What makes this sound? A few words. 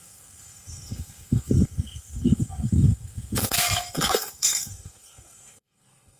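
slingshot shot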